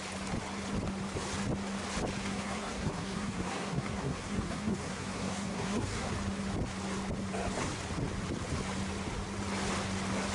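Wind buffeting the microphone and water rushing and splashing along the hull of a Catalina 22 sailboat under way in a fresh breeze, with a steady low hum underneath.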